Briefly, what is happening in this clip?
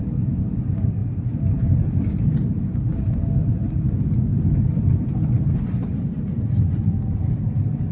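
Steady engine and road rumble heard from inside a moving vehicle.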